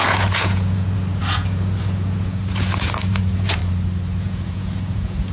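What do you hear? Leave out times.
Small metal clicks and scrapes of a BioLite camp stove being handled.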